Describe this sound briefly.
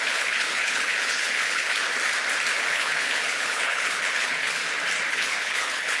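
Audience applauding: a dense, steady wash of clapping.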